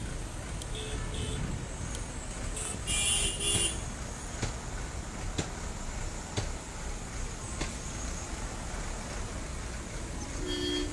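Road traffic in a standstill jam: a steady low rumble of many idling and creeping vehicle engines. A vehicle horn sounds loudly about two and a half seconds in, in two short blasts, with fainter horn toots around half a second in and near the end.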